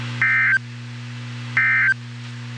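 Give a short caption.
Emergency Alert System SAME data bursts on a weather-radio alert. First come three short buzzy bursts.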